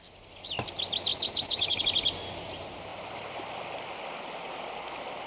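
A songbird sings a quick run of about a dozen high chirping notes that fall and settle in pitch, just after a single click. Under and after it, a stream runs with a steady, even rush.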